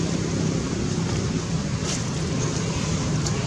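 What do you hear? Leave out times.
A motor vehicle engine, likely a motorbike, passing on the road behind.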